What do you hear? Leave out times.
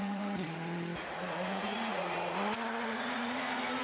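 World Rally Cars' 1.6-litre turbocharged four-cylinder engines at full throttle in a series of passes cut together; the engine note climbs and drops in pitch with gear changes and lifts of the throttle.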